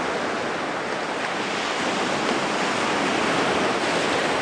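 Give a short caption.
Small sea waves breaking and washing up on a cobble beach.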